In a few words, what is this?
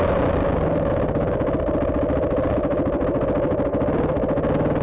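dirt bike engine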